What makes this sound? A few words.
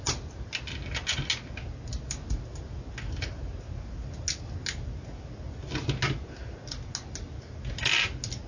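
LEGO bricks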